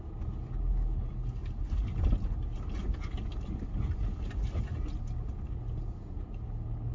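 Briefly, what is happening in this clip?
Off-road 4x4 driving on a rough track: a steady low engine hum, with scattered clicks, knocks and rattles throughout.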